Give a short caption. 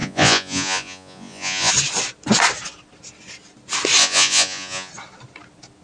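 Hands handling a plastic-shelled motocross knee guard.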